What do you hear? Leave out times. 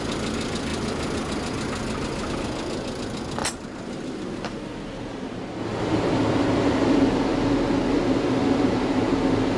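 Kia Bongo III truck's diesel engine idling steadily.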